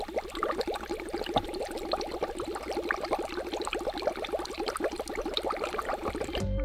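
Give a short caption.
Water bubbling.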